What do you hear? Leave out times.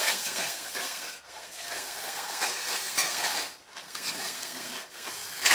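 Beetleweight fighting robot driving and turning under radio control on a wooden floor: a rasping, rubbing noise from its drive motors and its metal body scraping the floorboards.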